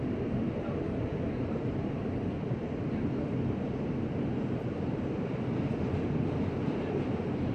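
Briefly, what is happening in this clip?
Running noise heard inside an R160A subway car moving at speed.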